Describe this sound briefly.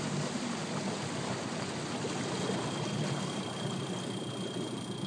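A small motor tender's engine runs at low speed under the rushing and lapping of water along the hull.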